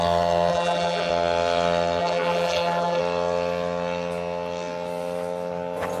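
Engine of a one-third-scale Piper PA-18 Super Cub radio-controlled model plane running at high power as it lifts off and climbs away, a steady drone that slowly fades.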